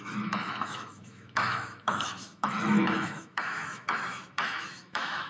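Chalk writing on a chalkboard: a sharp tap at the start of each stroke, then a scratchy scrape that fades, about two strokes a second.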